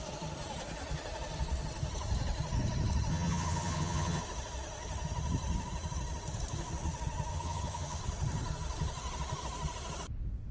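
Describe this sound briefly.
Radio-controlled multi-axle scale truck driving through sand: its drivetrain whines steadily, the pitch rising and falling with the throttle, over a low rumbling noise.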